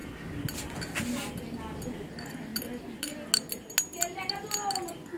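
Small metal keychain with a dangling charm jingling, in a run of light, irregular clinks and ticks.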